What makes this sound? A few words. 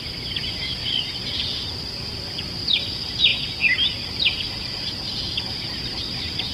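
insects and birds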